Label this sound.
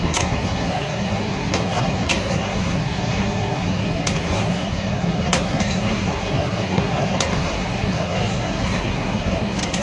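cooking utensils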